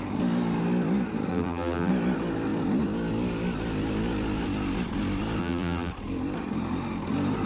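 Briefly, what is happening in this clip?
Engine running and revving, its pitch rising and falling again and again.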